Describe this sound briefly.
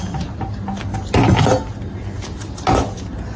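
Lumps of soft maida dough pinched off and dropped one at a time into a stainless steel bowl.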